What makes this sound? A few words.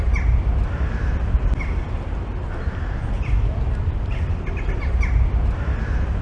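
bird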